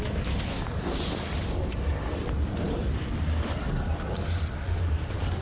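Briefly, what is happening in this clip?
Wind buffeting the microphone: a heavy, uneven low rumble, with a few faint clicks.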